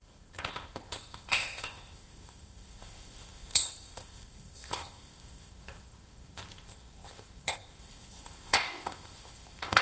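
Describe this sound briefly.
Handling sounds of a Cisco Meraki MC74 IP desk phone, its handset and packaging being unpacked and set down on a wooden desk: scattered clicks, knocks and plastic rattles with a few sharper taps, over a faint steady hum.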